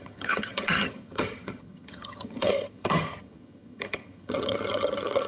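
Hamilton Beach FlexBrew single-serve coffee maker being set up, with several sharp clicks and knocks. About four seconds in comes a steady hiss and trickle as the brewed coffee streams into a metal tumbler.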